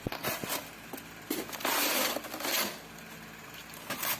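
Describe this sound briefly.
Unboxing handling noises: tape being peeled off a styrofoam box, and the box and plastic-sealed food trays rubbing and rustling under the hands. The noise comes in irregular bursts with small clicks.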